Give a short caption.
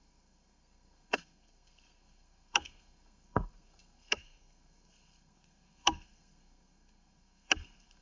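Fire axe chopping a frozen spruce log.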